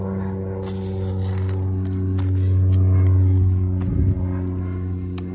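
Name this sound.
engine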